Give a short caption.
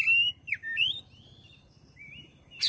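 Black-breasted Oriental magpie-robin (kacer dada hitam) singing.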